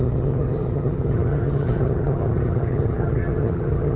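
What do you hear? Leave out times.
Steady drone inside a New Routemaster diesel-electric hybrid bus, the engine and drive running with an even, constant hum.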